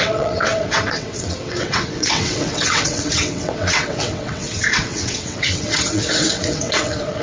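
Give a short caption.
Close-up eating sounds of rice and curry eaten by hand: soft chewing and wet mouth smacks, heard as irregular short clicks.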